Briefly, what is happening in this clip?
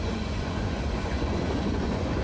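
Freight train cars, gondolas and open hoppers, rolling past: a steady rumble of steel wheels on rail with clickety-clack over the rail joints.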